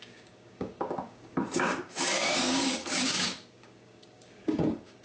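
Cordless drill backing a screw out of a wooden pallet board: a few clicks as the bit seats, then the motor running in two short spells of under a second each. A sharp knock follows near the end.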